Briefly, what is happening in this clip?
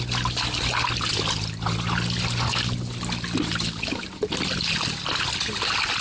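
Bare feet and hands squelching and sloshing through wet mud and shallow muddy water: many small wet clicks and trickles. A faint low hum sits underneath for much of the time.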